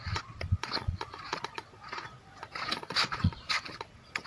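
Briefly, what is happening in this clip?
Footsteps on bare rock: quiet, irregular taps and scrapes with a few soft thuds.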